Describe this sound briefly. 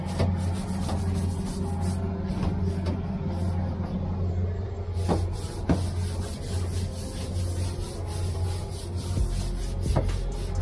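Truck engine running with a steady low drone, with irregular clicks and knocks scattered over it.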